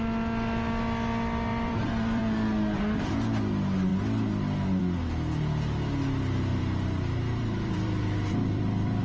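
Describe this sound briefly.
Honda Brio race car's engine running hard at steady revs.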